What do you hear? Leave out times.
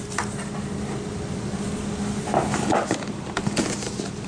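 Cardboard router box being handled: scattered light taps and scrapes.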